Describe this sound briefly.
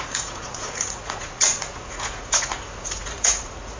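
Close-miked sounds of eating boiled seafood by hand: irregular wet mouth clicks, lip smacks and chewing as shrimp and crab are sucked and eaten.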